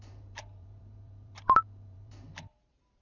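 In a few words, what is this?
clock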